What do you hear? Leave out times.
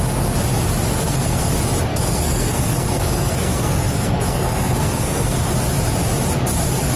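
Compressed-air gravity-feed spray gun hissing as primer goes onto a car's bare bodywork panels, over the steady running of the paint booth's ventilation fans.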